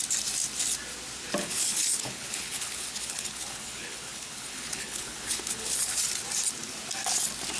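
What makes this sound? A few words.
ribbon handling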